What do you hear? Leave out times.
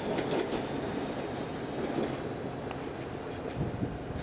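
Kawasaki PA-5 PATH train departing a station.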